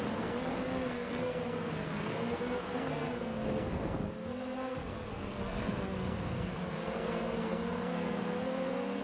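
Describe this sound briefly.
MJX Bugs 3 quadcopter's brushless motors and propellers whining, heard from its own onboard camera, the pitch rising and falling continually as the throttle changes.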